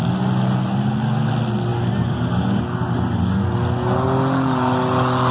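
Several demolition derby cars' engines running and revving together, a mix of overlapping engine notes that rise and fall in pitch, with a climbing rev in the second half.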